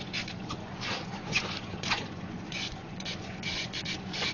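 Outboard motor running steadily at trolling speed, under irregular scratchy, hissing bursts of noise.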